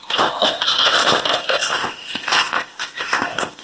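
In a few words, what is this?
plough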